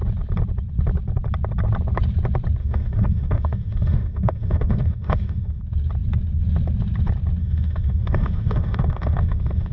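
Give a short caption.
Vehicle driving on a rough dirt road, heard from inside the cabin: a loud, continuous low rumble from the tyres and suspension, with frequent knocks and rattles over the bumps and stones.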